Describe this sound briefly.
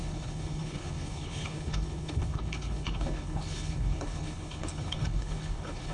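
Scattered small clicks and metallic clinks of hand work on a replacement wastegate actuator at the turbo.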